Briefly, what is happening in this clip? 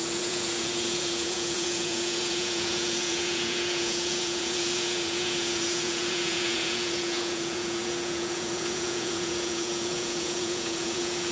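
Industrial laser cutting machine running: a steady hum under a continuous hiss.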